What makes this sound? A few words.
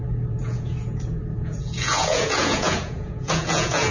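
adhesive tape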